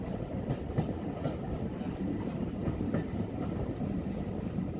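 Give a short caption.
Class 25 diesel locomotive D7612 hauling its train at steady speed, the wheels clicking over the rail joints over a continuous low rumble.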